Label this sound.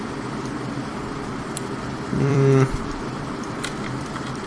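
room tone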